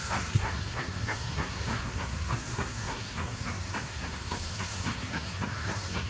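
GWR Manor class two-cylinder 4-6-0 steam locomotive working a train, its exhaust beating evenly at about four chuffs a second over a low rumble.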